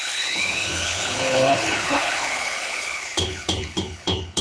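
A power tool running steadily for about three seconds, its whine rising at the start as it spins up, then a run of short blasts, about four a second, near the end.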